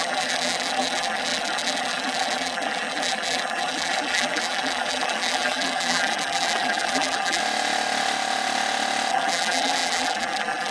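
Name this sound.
outboard motor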